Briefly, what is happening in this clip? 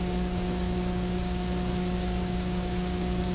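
Steady electrical hum with an even hiss over it, unchanging: the noise floor of a videotape transfer playing a blank stretch with no programme sound.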